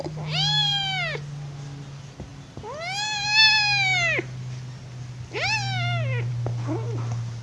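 Kittens fighting, one meowing in protest: three drawn-out meows that rise and then fall in pitch, the middle one longest and loudest, then a short squeak near the end, over a low steady hum.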